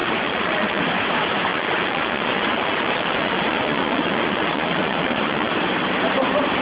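Steady wash of car traffic moving through flood water on a street, tyres churning through the standing water, with a brief knock about six and a half seconds in.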